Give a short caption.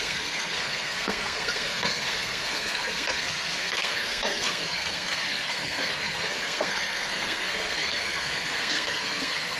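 Wood fire burning in a stone stove under a pot.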